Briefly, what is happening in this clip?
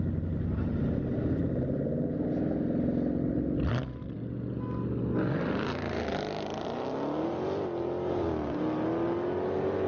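A Dodge Charger Scat Pack and a Coyote V8 Mustang rumbling side by side at the line.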